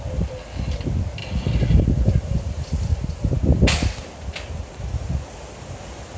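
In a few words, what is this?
wind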